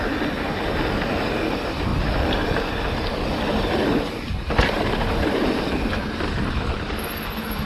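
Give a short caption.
Mountain bike rolling fast down a dirt singletrack: wind buffeting the microphone over the noise of the tyres on the dirt.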